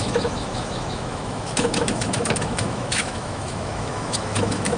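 Plastic shaker of dry barbecue rub shaken over a rack of pork ribs: rapid rattling clicks of the seasoning, in two short spells.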